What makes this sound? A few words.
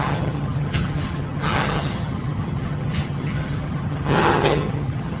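breathing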